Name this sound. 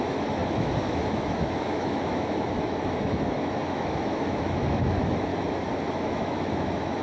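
wind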